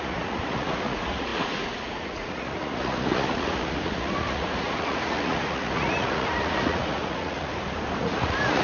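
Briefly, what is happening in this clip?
Small waves washing up onto a sandy shore.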